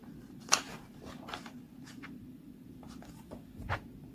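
Pages of a picture book being turned and handled by hand: a sharp paper crackle a little under a second in, then a few lighter paper rustles and a soft tap near the end.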